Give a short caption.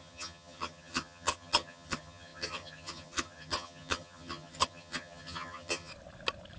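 A brass pestle (gusht-kub) mashing the cooked potatoes and meat of abgoosht on a paper plate. Each stroke gives a sharp click as it hits the plate, with soft squashing between.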